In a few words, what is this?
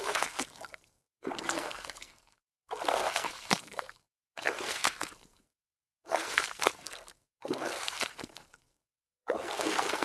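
water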